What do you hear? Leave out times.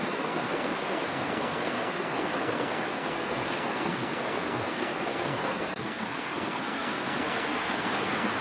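A rocky mountain stream running.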